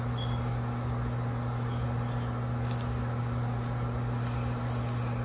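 Steady low hum in the room, with a few faint ticks from hands handling a roll of washi tape.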